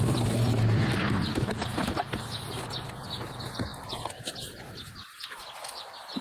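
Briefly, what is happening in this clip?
Cardboard shipping box being opened by hand: flaps pulled back and handled, with scattered sharp clicks and rustles.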